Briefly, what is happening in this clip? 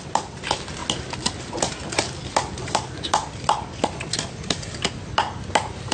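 Wooden pestle pounding in a clay mortar.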